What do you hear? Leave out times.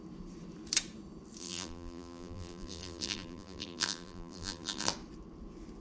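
Garlic bulb being broken apart by hand into cloves and the dry papery skins peeled off: a scattering of sharp snaps and crinkles.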